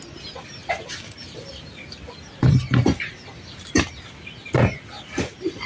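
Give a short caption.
Bricks set down one at a time on hard ground, several sharp knocks at uneven intervals.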